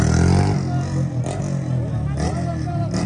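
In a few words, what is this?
vehicle engine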